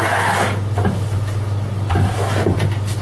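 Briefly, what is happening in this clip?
Hands handling a phone and USB cables on a desk.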